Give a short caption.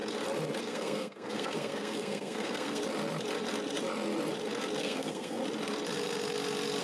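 Drill press running and boring holes into a pine plank, a steady motor hum under the noise of the bit cutting wood.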